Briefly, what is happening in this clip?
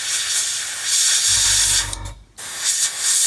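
Airbrush hissing steadily as it sprays thinned white paint in a light blending pass over a wet patch.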